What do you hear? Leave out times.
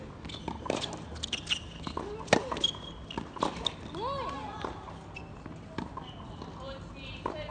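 Tennis ball being struck by rackets and bouncing on a hard court: sharp pops at irregular intervals through a rally and the ball-bouncing before a serve.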